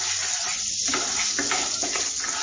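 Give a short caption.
Oil and butter sizzling as they heat in a kadai, the butter foaming.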